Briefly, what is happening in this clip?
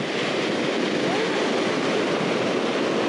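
Ocean surf: small waves breaking and washing up the sand in a steady rush of foam.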